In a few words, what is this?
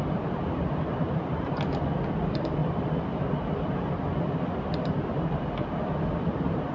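computer mouse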